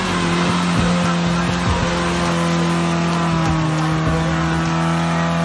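Suzuki 4x4 SUV's engine held at high revs as it claws up a muddy trail with its wheels spinning: a steady drone that sags slowly in pitch, with scattered knocks from the tyres and bodywork.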